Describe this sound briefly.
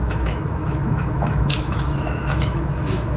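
A person chewing and biting into a burger with a thick, dense brioche bun: soft, wet mouth sounds with scattered small clicks over a steady low hum.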